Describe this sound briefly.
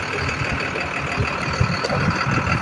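Medium-duty diesel truck engine idling steadily.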